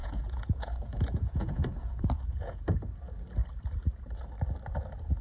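Irregular knocks and bumps of a kayak and paddle over a low rumble of wind on the microphone.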